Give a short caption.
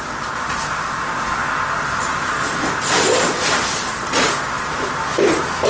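A handful of short knocks and clunks of someone moving about indoors, like cupboard doors or drawers being handled.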